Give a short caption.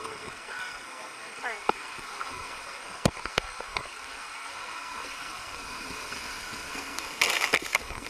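Inflatable ring sliding down a waterslide.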